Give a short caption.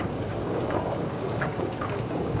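Herrenknecht tunnel boring machine grinding through rock behind the portal's shotcrete wall: a steady rumbling noise scattered with sharp cracks and clicks as the shotcrete crumbles and fragments fall.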